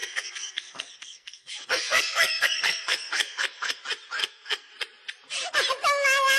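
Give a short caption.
High-pitched laughter in rapid repeated bursts.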